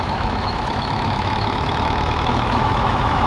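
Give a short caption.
Open-sided safari 4x4 driving along a dirt track: a steady engine drone with road rumble from the tyres.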